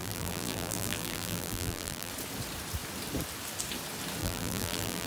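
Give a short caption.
Gusty storm wind rushing through tree foliage and buffeting the microphone.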